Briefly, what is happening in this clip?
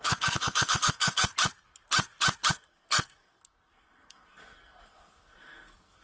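ICS PAR MKIII electric airsoft rifle (S-AEG) firing.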